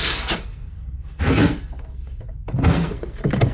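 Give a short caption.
Someone rummaging through wooden furniture.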